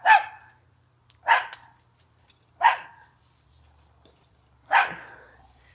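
A dog barking: five short single barks spaced a second or two apart, a pair close together at the start.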